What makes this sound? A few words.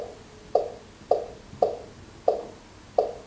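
touchscreen beep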